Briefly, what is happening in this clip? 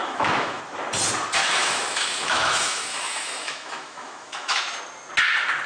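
Pneumatic pop-rivet gun setting large-flange rivets into a portable restroom's roof: several sharp snaps, each trailing off in a hiss of air.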